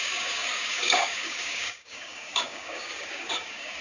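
Tomato and onion masala sizzling in a pot while a spoon stirs and mashes it. About halfway the sizzle suddenly drops to a quieter hiss, with a couple of sharp clicks of the spoon against the pot.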